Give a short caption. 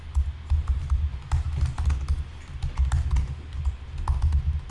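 Typing on a computer keyboard: irregular keystrokes, each a sharp click with a dull low knock, coming in short runs with brief pauses.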